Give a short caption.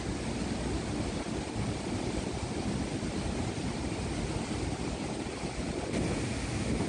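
Muddy floodwater pouring over a waterfall in a flash flood: a loud, steady roar of rushing water.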